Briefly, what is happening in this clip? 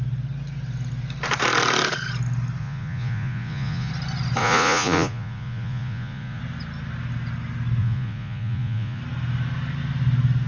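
Power drill driving screws into the wooden gate frame.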